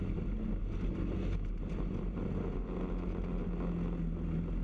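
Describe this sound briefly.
Briggs & Stratton LO206 kart engine, a single-cylinder four-stroke, running hard at high revs, heard close up from on board the kart. Its pitch shifts a little as the kart speeds up and slows through the corners.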